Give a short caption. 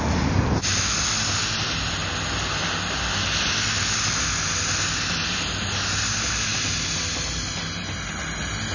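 Pressure-washing wand spraying water onto concrete, a steady high hiss as painted parking lines are cleaned before restriping. The sound changes abruptly a few times where the shots change.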